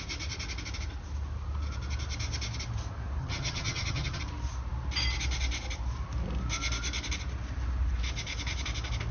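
Felt-tip permanent marker (Artline 70) scribbling on paper in quick bursts of short strokes with brief pauses between them.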